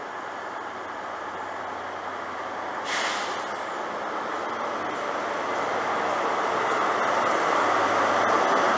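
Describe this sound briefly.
A First Great Western HST diesel train running past, its rumble swelling to a peak and easing off.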